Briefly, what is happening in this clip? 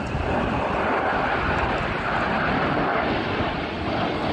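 Jet noise from a formation of BAE Hawk T1 jets, with Adour turbofan engines, flying past.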